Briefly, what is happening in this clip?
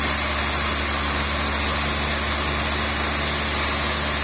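Large log band saw running steadily, its blade sawing through a trembesi (rain tree) log: a continuous even machine drone with a low hum beneath it.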